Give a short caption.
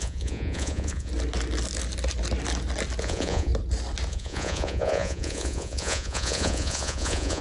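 Clear plastic shrink-wrap being torn and peeled off a VHS tape case, crinkling and crackling continuously with scattered sharper crackles.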